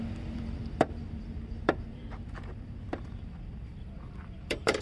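A metal hand tool clicking against a car battery's terminal clamp as the terminal is tightened: single sharp clicks about once a second, then a quick run of several clicks near the end.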